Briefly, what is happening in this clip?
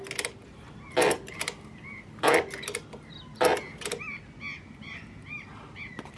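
Ratchet strap being worked by hand, its ratchet giving a run of sharp metallic clicks and clacks at irregular intervals as the strap's tension is adjusted.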